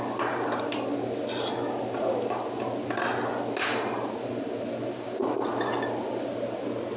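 Screwdriver working screws out of the metal case of an Ascom 9000 Plus mobile phone repeater: scattered small metallic clicks and scrapes, the loudest a close pair of clicks about five seconds in, over a steady low hum.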